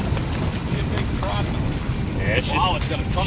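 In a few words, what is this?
voices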